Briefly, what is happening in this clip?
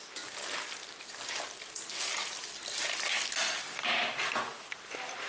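A hand mixing raw minced chicken with spice powders in a stainless steel bowl.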